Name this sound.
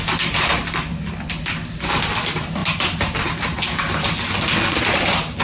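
plastic bag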